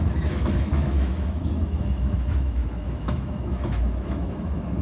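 A Sheffield Supertram tram passing close by: a heavy, steady rumble of steel wheels on street-running rail, with a few thin high tones over it and a handful of sharp clicks about three to four seconds in as wheels cross rail joints.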